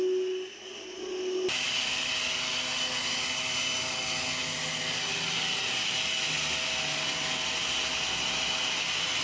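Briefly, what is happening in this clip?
Suction fan of an Ibex wall-climbing RC robot running steadily, a whirring whine like a small propeller, holding the robot against the wall as it climbs.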